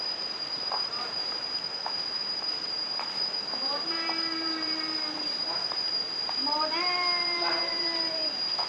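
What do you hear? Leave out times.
Insects droning steadily in the trees at one high pitch, with faint scattered clicks.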